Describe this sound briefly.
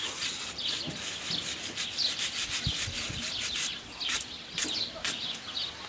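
Horse's hoof being scraped clean with a hand tool: a quick, continuous run of short scraping strokes.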